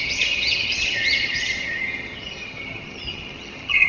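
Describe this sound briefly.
Songbirds chirping and singing in repeated bursts of quick high notes and short sweeping calls over a faint steady outdoor background.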